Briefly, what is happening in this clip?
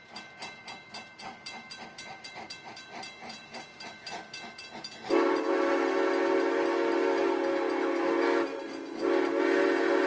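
Grade-crossing bell ringing steadily.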